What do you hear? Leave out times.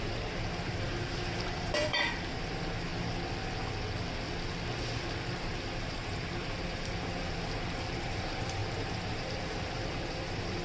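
Onion-tomato masala simmering in a metal kadai over a gas flame, a steady bubbling sizzle under a constant hum, as it is cooked down until the oil separates.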